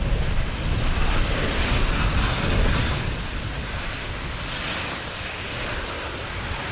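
Four-engine BAe 146-family jet on final approach, its turbofans giving a steady rushing hiss with a faint high whine. Heavy wind rumble on the microphone is loudest in the first half.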